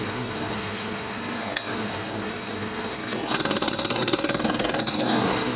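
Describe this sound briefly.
Steady workshop machinery noise.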